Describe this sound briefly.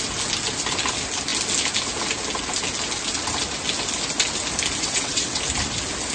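Steady rain falling at night, an even hiss with many sharp individual drop hits.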